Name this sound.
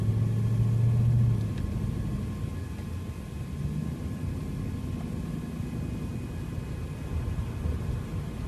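car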